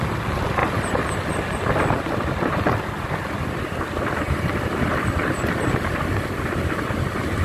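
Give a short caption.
Steady wind and road noise of a moving motorcycle, with the wind rushing over the microphone and the engine and tyres running underneath.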